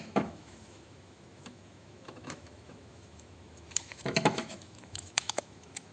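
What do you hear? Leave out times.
Clear plastic shrink wrap on an Epson 003 ink bottle being snipped with scissors.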